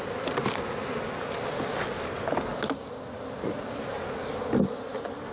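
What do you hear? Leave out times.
Honeybees buzzing steadily around an opened hive, broken by several sharp wooden knocks and clunks as the hive boxes are pried apart, lifted and set down.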